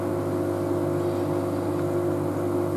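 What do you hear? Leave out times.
A steady low hum of several held tones, with a few faint single clicks as the dial and buttons of a Gardena MasterControl water timer are worked.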